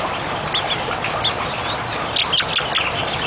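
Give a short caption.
Domestic hens dust bathing give soft, quick, high chirps and clucks over a steady low hiss.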